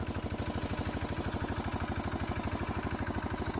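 Single-cylinder diesel engine of a two-wheel walking tractor chugging steadily under way, about ten beats a second. It is loud and close, heard from the seat just behind the engine.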